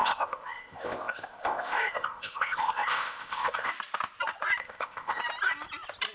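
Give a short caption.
Chickens and turkeys clucking and calling.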